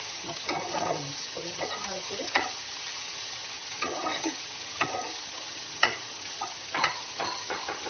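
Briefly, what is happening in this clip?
Corn kernels, tomato and spice frying in butter in a pan, with a steady sizzle and irregular clicks and scrapes of a spoon stirring against the pan.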